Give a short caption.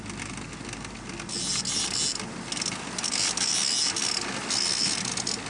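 Fishing reel being cranked in spurts while a hooked fish is played, its gears ratcheting, over the steady low hum of the boat's engine.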